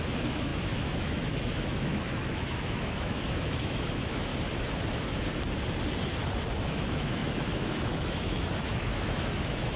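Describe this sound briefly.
Bobsled speeding down an ice track, heard from a camera riding on the sled.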